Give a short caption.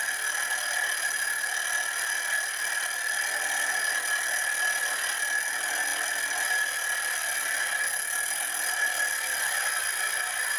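Homemade angle grinder driven by a 12-volt 775 DC motor, its cutting disc grinding into an iron rod with a steady high-pitched whine.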